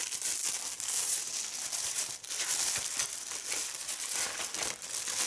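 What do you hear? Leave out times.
Plastic packaging crinkling and crackling continuously as it is handled.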